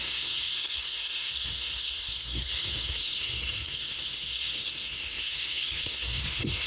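Chopped meat and vegetables sizzling steadily on a flat steel griddle tray over a wood fire, with a few soft low pops and one louder short thump about two-thirds of the way through.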